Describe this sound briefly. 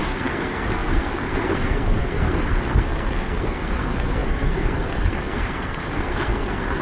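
Steady rush of a fast-flowing river.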